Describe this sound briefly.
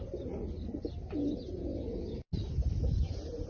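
Frillback pigeons cooing in low, rolling calls.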